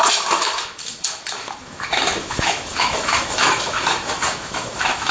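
Labrador retriever nosing and sniffing at a plastic cup on a wooden floor, with irregular clicks and taps. A single sharp knock comes about two and a half seconds in, as the cup is pushed over.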